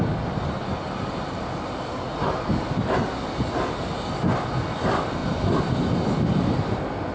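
A train passing with a steady low rumble; from about two seconds in, its wheels clack irregularly over rail joints.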